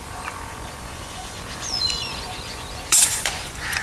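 A single gun shot fired at doves just after three seconds in: one sharp crack, followed a moment later by a second, shorter crack. A few faint high bird chirps come about two seconds in.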